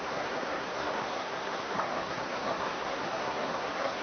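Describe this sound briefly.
Shallow river flowing and splashing over rocks in a riffle, a steady, even rush of water.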